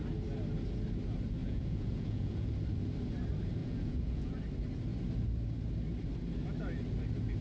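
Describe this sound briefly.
Airliner cabin noise on the ground at night: a steady, loud low rumble of the engines and the plane rolling, heard from inside the cabin.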